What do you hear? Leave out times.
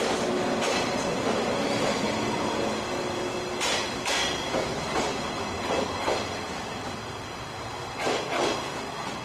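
Yellow 115-series electric train pulling away from the platform.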